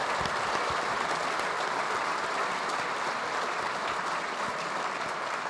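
Audience applauding: dense, steady clapping that fades a little toward the end.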